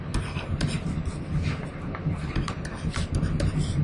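Stylus tapping and scratching on a pen tablet while handwriting: a run of irregular sharp clicks over a steady low hum.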